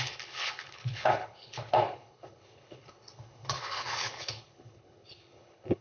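Spoon scraping and clinking against a stainless steel mixing bowl while scooping stiff cake dough. There are a few scrapes, two sharp knocks about one and one and a half seconds in, and a longer scrape about three and a half seconds in.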